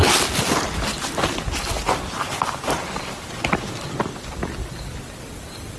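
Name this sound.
footsteps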